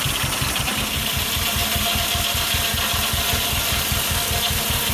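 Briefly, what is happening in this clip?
Case steam engine running under belt to a sawmill, its exhaust beating in a rapid, even rhythm. A higher hiss from the running mill rises and falls several times.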